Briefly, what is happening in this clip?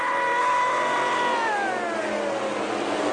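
A pack of IMCA SportMod dirt-track race cars running at speed on the oval, their V8 engines blending into a continuous wavering drone.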